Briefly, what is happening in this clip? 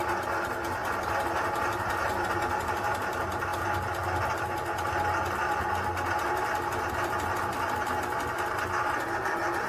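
Innova longarm quilting machine running steadily as it stitches a long basting stitch across the top edge of a quilt.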